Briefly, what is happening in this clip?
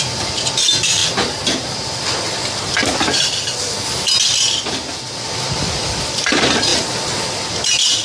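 Sheets of galvanized steel clanking.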